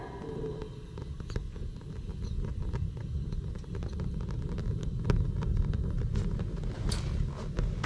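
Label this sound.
propane heater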